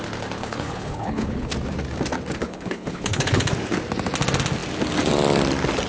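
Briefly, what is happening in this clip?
Battle sound: rapid machine-gun fire and scattered shots.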